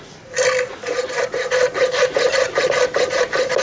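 Coping saw cutting through walrus ivory in quick back-and-forth strokes, several a second, with a steady ringing note, starting about half a second in.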